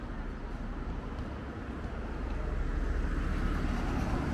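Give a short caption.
Street traffic with a minivan driving past close by.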